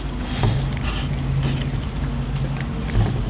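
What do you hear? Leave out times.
Coarse seasoning granules shaken from a shaker bottle, pattering faintly and irregularly onto raw steaks, over a low steady hum.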